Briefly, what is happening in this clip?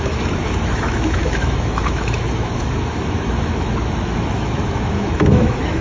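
Steady rushing noise, with faint splashing as liquid dye is squeezed from plastic bottles in thin streams into a tub of water.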